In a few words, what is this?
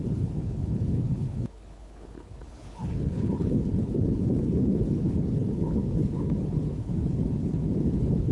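hound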